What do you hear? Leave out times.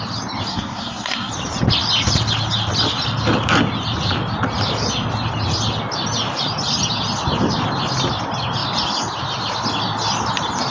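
Malamute chewing a pig's ear, with scattered sharp crunches.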